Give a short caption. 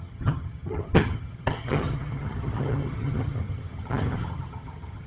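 Passenger sliding doors of a stopped 211-series electric train operating: a run of knocks and clunks with some rushing noise.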